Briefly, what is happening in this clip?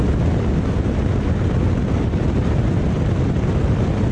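Steady, unbroken drone of a high-wing single-engine light airplane in flight, engine and propeller mixed with rushing wind on a camera mounted outside the aircraft; the noise is heaviest and deepest in the low end.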